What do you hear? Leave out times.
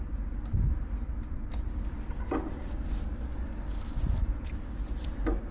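The tough skin of a kawahagi (horse-face fish) being peeled off by hand: scattered short rips and clicks.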